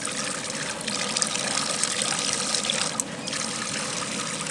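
Water spraying from the hand-held shower head of a Companion Aqua Cube portable gas camping shower into a bucket of water: a steady splashing hiss, with a short dip a little past three seconds in.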